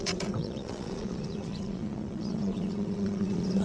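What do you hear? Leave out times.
A bass boat's motor giving a steady low hum.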